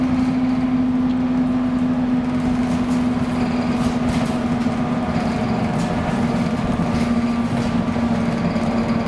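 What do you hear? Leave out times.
Inside a 2017 Scania K310UB city bus cruising on the road: the rear-mounted five-cylinder diesel drones steadily under tyre and road noise.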